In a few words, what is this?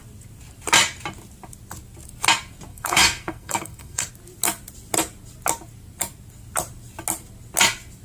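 slime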